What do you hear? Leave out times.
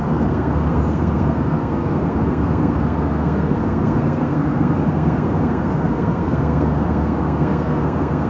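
Steady engine and airflow noise inside a jet airliner's passenger cabin in flight: an even drone with a low, constant hum.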